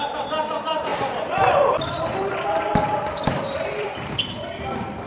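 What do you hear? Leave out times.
Live sound of an indoor basketball game: a basketball bouncing on the court floor amid short knocks and impacts, with players' voices calling out in a large sports hall.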